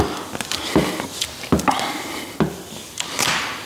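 Vinyl wrap film being lifted and pressed by hand onto a car's door panel: irregular light clicks and taps, some with a soft thud, a few to the second.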